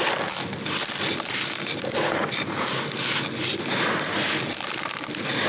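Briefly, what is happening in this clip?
Dry, gritty sand pieces crumbled between the fingers and poured in handfuls into a clay pot.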